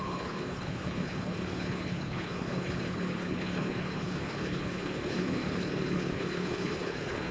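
Steady low engine drone from a distant motor, holding an even pitch, with a short high note just after the start.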